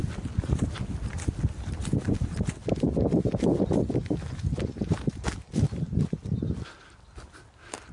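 Footsteps walking across grass and onto wood chips, an irregular run of muffled thumps that stops about seven seconds in.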